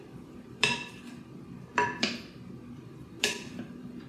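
Wooden spoon stirring a chopped salad in a glass mixing bowl: soft scraping of the mix, with several sharp, briefly ringing clinks about a second apart as the spoon knocks against the glass.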